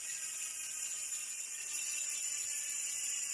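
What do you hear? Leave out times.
Strummer 280 rear freehub on a spinning bicycle wheel, its pawls clicking so fast that they run together into a steady buzz.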